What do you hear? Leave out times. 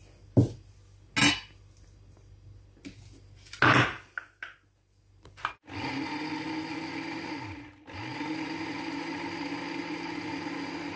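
A few clanks of a metal spoon against a steel bowl as cooked banana peel and rice are scooped into a blender jar.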